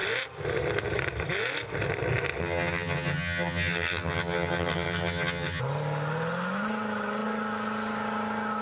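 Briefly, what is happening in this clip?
BMW M8 Gran Coupe's 4.4-litre twin-turbo V8 through an Fi valvetronic catback exhaust, revved hard again and again, each rev rising and falling sharply.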